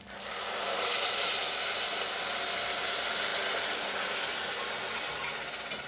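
Cold chicken stock poured from a glass jug into a hot saucepan of browned rice and mushrooms, hissing and sizzling as it hits the pan. The hiss builds within the first second, holds steady, and tapers off near the end as the jug empties.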